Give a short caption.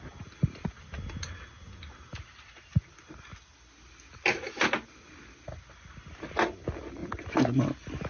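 Hand-work sounds: scissors and small plastic switch parts and wires of an RC speed controller being handled, giving a scattering of soft clicks and knocks with faint rubbing between.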